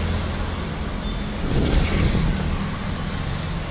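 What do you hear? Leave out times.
Street traffic: a continuous mix of engine and tyre noise, with vehicles passing so that it swells and fades several times.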